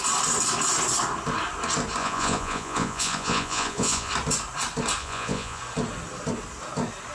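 Sage Barista Pro steam wand frothing milk in a stainless jug: a loud steam hiss that drops away about a second in, over a soft pulsing about twice a second.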